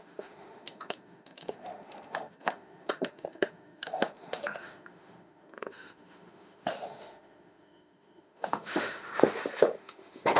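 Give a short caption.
Irregular light clicks and taps of a spanner and brake parts being handled at a motorcycle's rear brake caliper during brake bleeding.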